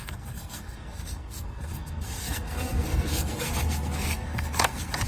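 Detail brush scrubbing a foamed-up leather steering wheel, the bristles rubbing over it in quick repeated strokes.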